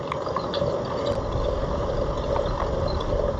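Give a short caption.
Riding noise of a Citibike heard from a camera mounted on it: steady rattling and many small clicks and knocks as the bike rolls over the pavement.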